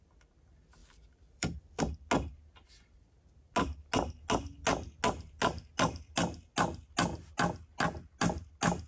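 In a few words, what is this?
hammer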